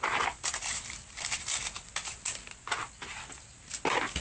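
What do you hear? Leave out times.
Packaging being handled.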